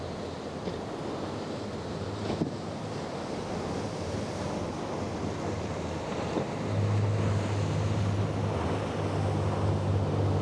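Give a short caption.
Boat engines droning through rough inlet water.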